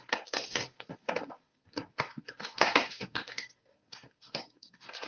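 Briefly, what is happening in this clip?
A box of hockey trading cards being unwrapped and torn open by hand, with irregular crinkling, rustling and tearing of wrapper and cardboard, and the packs inside rustling as they are handled.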